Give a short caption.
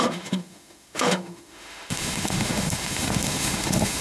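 Steady background hiss with a few soft sounds and sharp clicks.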